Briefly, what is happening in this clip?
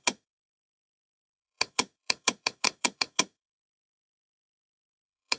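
Computer mouse clicks, each a quick two-part press-and-release click, as the scrollbar's down arrow is clicked to scroll a page.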